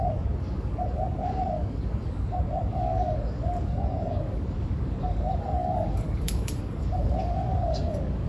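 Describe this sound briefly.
Spotted dove cooing.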